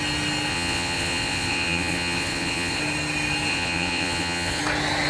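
Hougen magnetic drill's motor running steadily with no load, a whine over a low hum; near the end a click and a slight rise in the whine.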